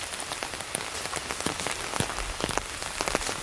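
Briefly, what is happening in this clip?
Steady rain, a dense patter of individual drops striking surfaces.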